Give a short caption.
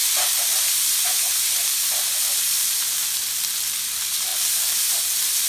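Rice vermicelli and cubes of boiled pork blood frying in a pan with a steady sizzling hiss, while chopsticks stir and toss the noodles with frequent short irregular scrapes and taps.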